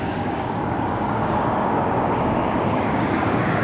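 Small quadcopter drone's propellers whining overhead, the pitch rising near the end as the motors speed up, over a steady hiss of road traffic.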